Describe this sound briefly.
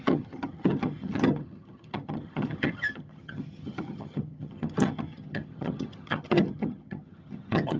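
Irregular plastic clicks and knocks from handling a Ford F-150 tail lamp assembly: the bulb socket is seated in the lamp housing and the housing is pressed back into its opening in the truck body.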